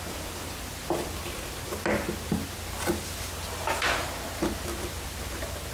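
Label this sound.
plastic welder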